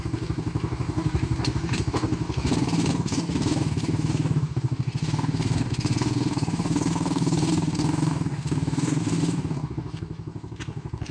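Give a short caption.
Small ATV engine running.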